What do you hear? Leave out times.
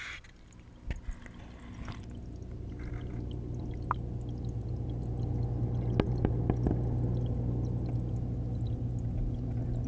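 Aquarium filter heard underwater through a GoPro's waterproof housing.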